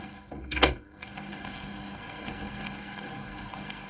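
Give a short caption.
Hornby OO gauge LMS Black 5 model locomotive running slowly, its motor giving a faint, steady hum, super quiet and smooth.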